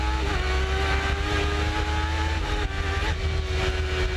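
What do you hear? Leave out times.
BRC 05 EVO race car's engine heard from on board: a steady low rumble.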